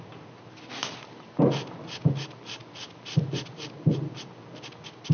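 Marker pen colouring in small circles on a paper tracker card: faint, quick scratchy strokes on the paper with several soft taps as the tip comes down.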